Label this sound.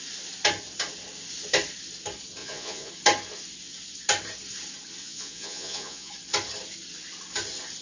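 hiss and clinks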